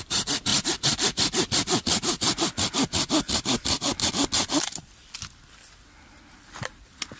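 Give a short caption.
Hand saw cutting through a log of firewood: fast, even back-and-forth rasping strokes in two long bouts with a pause between them.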